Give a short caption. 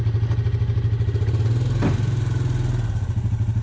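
Chainsaw at full throttle cutting through a log, its pitch wavering with the load.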